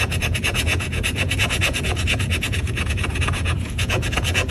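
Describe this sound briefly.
The edge of a metal bottle opener scratching the coating off a scratch-off lottery ticket in quick, continuous rubbing strokes.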